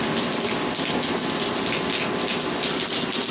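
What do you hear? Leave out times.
Steady heavy rain on wet pavement: a dense even hiss full of sharp drop ticks, with water pouring off a roof edge in a steady stream.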